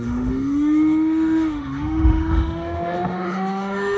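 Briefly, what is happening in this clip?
20cc two-stroke gas engine of an RC model plane in flight, its buzzing note gliding up and down in pitch as the plane climbs away and circles.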